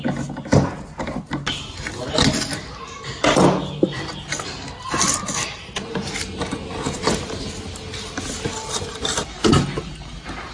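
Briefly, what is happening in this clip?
Screwdriver turning screws in a rusty steel lamp base around a porcelain bulb socket: the bit scrapes and grinds in the screw heads, with a handful of sharp metallic clicks and knocks.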